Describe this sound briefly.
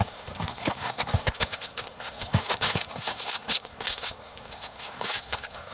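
Footsteps crunching in deep snow, with trekking poles being planted, as a hiker climbs; faint, irregular crackling steps.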